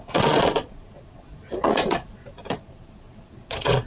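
Mostly quiet, with a few short scratching and rustling sounds of a clear grid ruler and pencil being handled on patterned paper while a measurement is marked. The loudest comes about a third of a second in.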